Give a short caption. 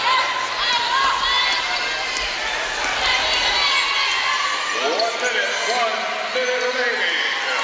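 Basketball game action on a hardwood gym court: the ball being dribbled, with players' voices and brief squeaks in the large hall.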